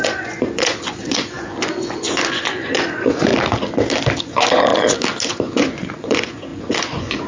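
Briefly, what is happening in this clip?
Dry, uncooked basmati rice grains crunched between the teeth while chewing: a run of sharp, irregular crunches at close range.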